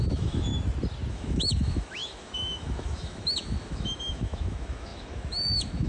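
Shepherd's whistle commands to a working sheepdog: a string of short, clear, high whistled notes, some sliding up, some down, several rising, holding and dropping, spaced out with pauses between them.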